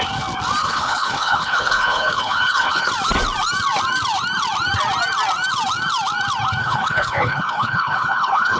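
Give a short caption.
Police sirens, more than one at once.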